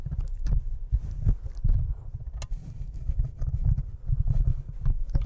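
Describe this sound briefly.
Boston Terrier puppy chewing and mouthing a microphone: a constant run of deep thumps and rubbing handling noise on the mic, broken by many sharp clicks of teeth.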